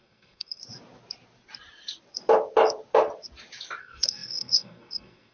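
Writing on a board: faint taps and small squeaks, then three short scratchy strokes about halfway through and a single sharp click a second later.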